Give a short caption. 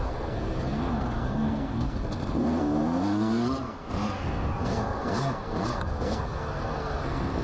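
Dirt bike engine running hard under way, its revs rising and falling with throttle and gear changes, with a few brief drops where the throttle is rolled off.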